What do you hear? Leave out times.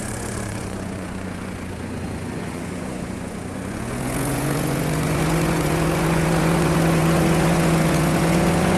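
Paramotor engine being throttled back.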